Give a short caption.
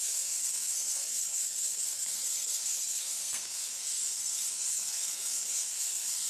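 Ground firework catherine wheel burning: a loud, steady, high rushing hiss of spraying sparks.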